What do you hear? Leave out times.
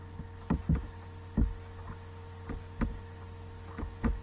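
About eight sharp, irregularly spaced clicks from a computer mouse being clicked while drawing on and right-clicking a slideshow, picked up close to the microphone, over a steady low hum.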